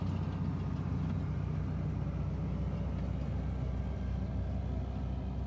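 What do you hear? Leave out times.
New Holland TM175 tractor's six-cylinder diesel running steadily under load while pulling a Supertino R170 round baler that is picking up and baling ryegrass.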